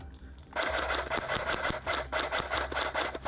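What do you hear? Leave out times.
Airsoft rifle firing full-auto.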